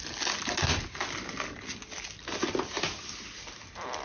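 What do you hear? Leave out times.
Plastic packaging crinkling and tearing as it is peeled off a boxed book, with a few sharp snaps among the rustling.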